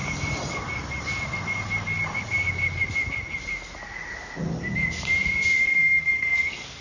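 A man whistling through pursed lips: one long, high, slightly warbling note. It sags a little lower and fainter about halfway through, comes back, and stops shortly before the end.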